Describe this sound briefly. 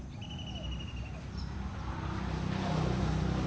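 Outdoor ambience.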